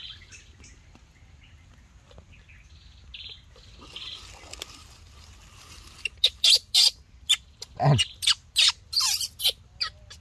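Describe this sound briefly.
Baby monkey squeaking.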